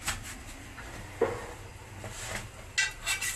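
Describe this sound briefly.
A few clinks of kitchen utensils against a pan.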